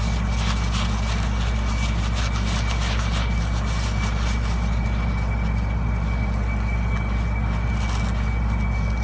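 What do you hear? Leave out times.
Foam-soaked kitchen scrub sponge squeezed and wrung by hand: a dense wet crackling and squelching of soap foam and sponge.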